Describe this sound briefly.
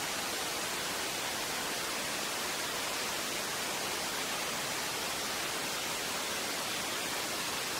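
Steady, even hiss, strongest in the high treble, with no distinct events or changes.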